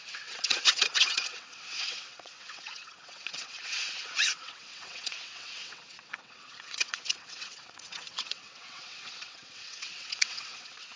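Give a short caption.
Handling noise on a kayak: irregular clicks and clinks of a metal fish lip gripper and hook-removal tool against a bluefish and the hull, with the sound of water around the boat.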